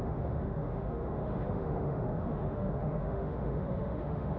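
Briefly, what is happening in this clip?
Steady low rumble of the Cumbre Vieja fissure eruption heard from a distance: a continuous deep roar of the erupting vent with no letup.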